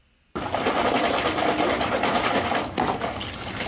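Audio track of a three-second home camera clip: a dense, steady noise starts about half a second in, with a sharp knock near the end, and cuts off suddenly when the clip ends.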